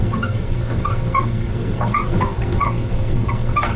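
Dry-erase marker squeaking on a whiteboard as it writes, a series of short, faint high squeaks with a few light ticks.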